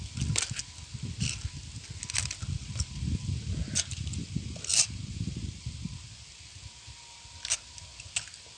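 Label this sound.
fishing pliers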